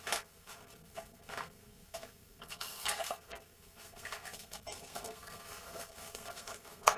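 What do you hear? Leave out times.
Cardboard mailing boxes being handled, folded and slid on a table: scattered rustling and light taps.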